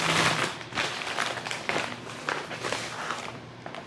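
Packaging crinkling and rustling as a package is unwrapped by hand. A dense crackle comes in the first second, then scattered crinkles that quieten near the end.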